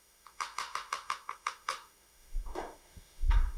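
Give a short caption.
Herbal tincture trickling briefly from a glass jar through a metal measuring cup and funnel.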